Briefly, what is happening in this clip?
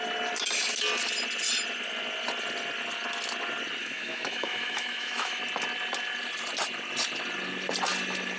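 Scattered small metallic clicks and taps from hand work on a rear disc-brake caliper and its hardware.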